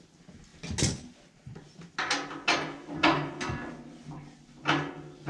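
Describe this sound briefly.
Several sharp metal clinks and knocks, one after another with short pauses: hand tools and radiator valve fittings being picked up, set down and worked at the valve.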